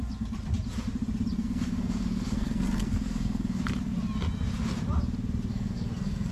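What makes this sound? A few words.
motorcycle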